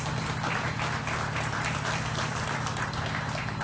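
Audience applauding, many quick overlapping claps, over a steady low engine hum.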